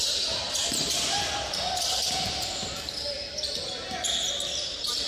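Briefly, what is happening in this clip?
Indistinct voices and a basketball bouncing on a hardwood gym floor, echoing in a large hall.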